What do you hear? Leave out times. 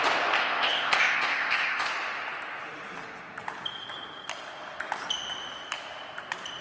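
Table tennis rally: the ball clicks off bats and table at a quick, uneven pace, mixed with several high squeaks of sports shoes on the hall floor.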